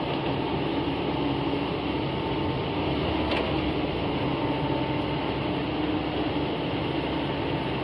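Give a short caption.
Caterpillar 307D compact excavator's diesel engine running under load as the boom, arm and bucket are worked, with a steady whine whose pitch shifts as the controls move.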